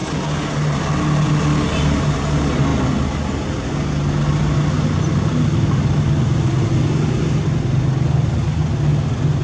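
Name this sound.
excavator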